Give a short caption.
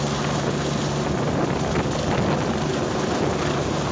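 Hovering helicopter's rotor and engine running steadily and loudly, with rotor downwash blowing across the microphone.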